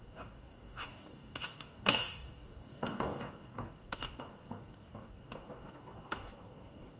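Irregular small metal clicks and clinks as a thin pointed tool pries and bends the tabs of a sheet-metal car-radio mounting plate, the sharpest about one and a half seconds in.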